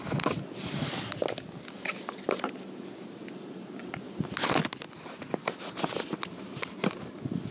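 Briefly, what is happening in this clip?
Small objects being handled.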